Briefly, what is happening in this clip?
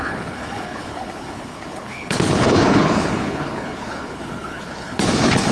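Aerial firework shells bursting overhead in a long series, each boom echoing.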